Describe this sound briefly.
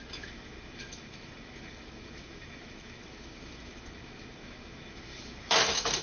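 Frozen brown rice being tipped from a plastic bag into a stainless steel stockpot, with metal clattering. It is mostly quiet.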